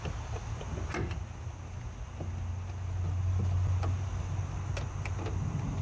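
Plastic bumper tow-hook cover on a Ford F-250 Super Duty being pried and worked by hand against its retaining clips: one sharp plastic click about half a second in, then a few faint clicks. A low steady hum runs underneath.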